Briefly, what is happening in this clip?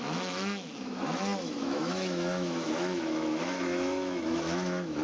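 Desert Aircraft DA 120cc twin-cylinder two-stroke petrol engine and propeller of a large RC aerobatic plane.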